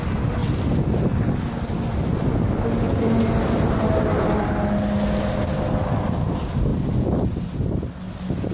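Wind buffeting the microphone outdoors: a loud, low rumbling rush with no clear events.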